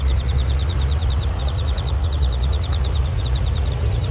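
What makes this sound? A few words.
crow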